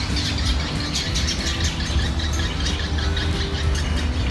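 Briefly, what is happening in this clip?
Small birds chirping over a steady low hum.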